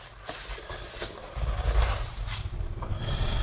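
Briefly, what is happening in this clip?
Golf balls being putted along a carpet putting mat laid on a tatami floor.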